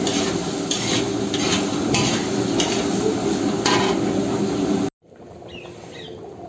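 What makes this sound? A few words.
frying pan stirring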